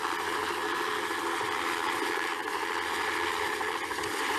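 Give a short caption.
Light turbine helicopter hovering close by: a loud, steady run of turbine whine and rotor noise.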